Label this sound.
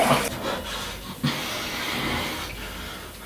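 toilet flush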